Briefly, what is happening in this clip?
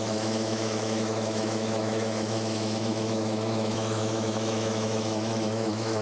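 Milwaukee battery-powered lawn mower running on full power while cutting and collecting grass: a steady pitched hum from the motor and blade over an even rushing noise.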